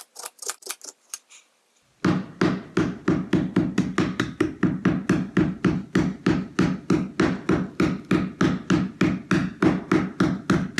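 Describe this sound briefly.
Kitchen knife shaving and scraping the husk off a young Thai coconut in short strokes, broken up by abrupt silences.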